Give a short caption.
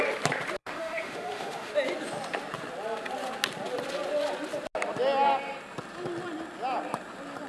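Footballers calling and shouting to each other during a small-sided passing drill, with the thuds of the ball being kicked. The sound drops out for an instant several times where the footage is cut.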